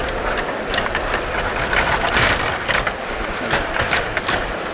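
Table hockey in play: the rods rattle steadily as they are pushed, pulled and spun. Over this come sharp clacks of the puck striking the players and the boards, the loudest about two and a half seconds in.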